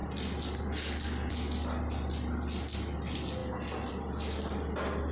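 Hands squeezing and rolling a crumbly mixture of roasted oats, seeds, dry fruits and dates into laddoo balls: faint, repeated soft rustling and crackling of the mixture, a little stronger about five seconds in.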